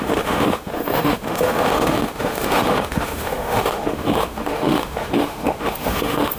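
Chewing a mouthful of soft, foamy frozen green ice: a run of short, irregular crunches, several a second.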